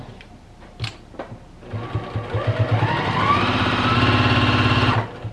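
Juki TL-2010Q straight-stitch sewing machine sewing a seam along a folded fabric strip. It starts about one and a half seconds in with a few separate needle strokes, speeds up with a rising whine, runs steadily and stops shortly before the end.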